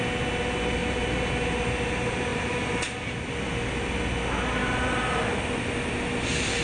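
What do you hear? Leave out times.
Heian CNC router spindle with a V-groove bit cutting grooves in MDF: a steady machining noise with a held whine underneath.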